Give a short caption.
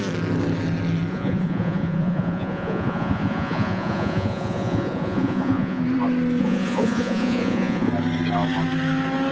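Race car engines pulling hard on track, their pitch climbing and dropping back again and again as they change gear.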